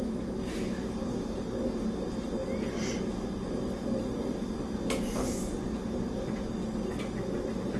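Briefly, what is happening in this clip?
Steady low hum of background room noise, with a few faint clicks scattered through it.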